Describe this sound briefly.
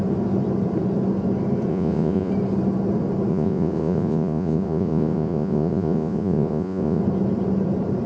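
Steady cabin noise of an airliner in flight: engine and airflow noise heard from inside the cabin, with a steady low hum running through it.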